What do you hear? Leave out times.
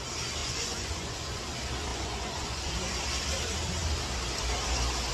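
Heavy rain pouring down with a rain-swollen river rushing below.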